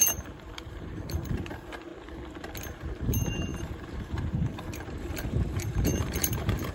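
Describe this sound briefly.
Mountain bike riding along a dirt singletrack: a continuous low rumble from the tyres on the ground, broken by irregular sharp clicks and rattles from the bike jolting over bumps.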